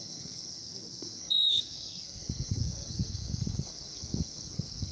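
One short, loud blast on a sports whistle about one and a half seconds in, over a steady high chorus of insects. A few seconds of low thumps and rumbling follow.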